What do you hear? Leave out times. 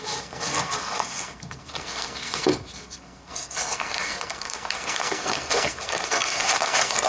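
Plastic wrapping and cardboard packaging crinkling and rustling as the toy's parts are unpacked by hand, with irregular crackles and small knocks.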